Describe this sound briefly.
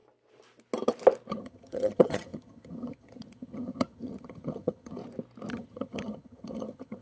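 Socket wrench and extension working a small bolt on an engine bracket: irregular metal clicks and clinks.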